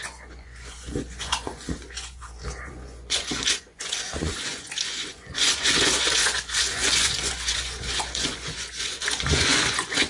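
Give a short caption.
Chewing and biting of a shawarma wrap.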